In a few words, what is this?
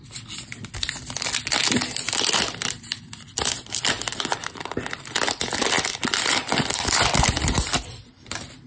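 card pack wrapper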